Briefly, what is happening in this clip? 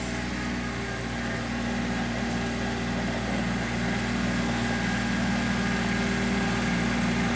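Kubota B21 compact tractor's three-cylinder diesel engine running steadily as the tractor drives and works its loader.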